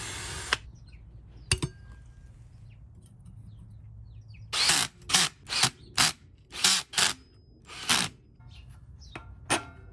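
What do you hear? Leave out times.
Hand-tool and cordless-drill work on a pit-bike wheel: scattered clicks from a ratcheting wrench on the axle nut.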